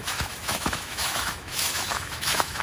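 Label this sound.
footsteps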